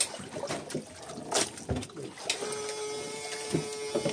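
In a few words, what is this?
machine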